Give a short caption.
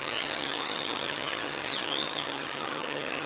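Male blue-and-white flycatcher singing.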